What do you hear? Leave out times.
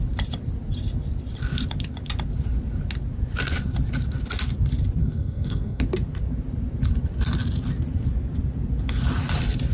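Small sharp clicks and light scratching from hands handling a plastic bottle-cap carp feeder and threading fishing line through it.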